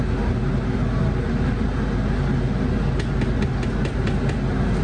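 Kitchen range-hood exhaust fan running loud and steady over the stove. A little past halfway comes a quick run of light clicks as the slotted spoon knocks against the pot.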